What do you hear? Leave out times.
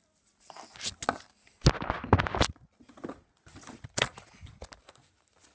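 Handling noise from a phone camera being picked up and moved about.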